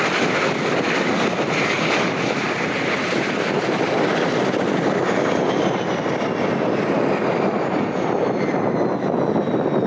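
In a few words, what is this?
turboprop engine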